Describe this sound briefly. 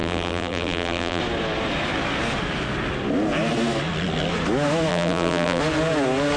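2024 KTM SX 250 two-stroke motocross engine revving hard and falling off again and again as the rider works through the gears and corners.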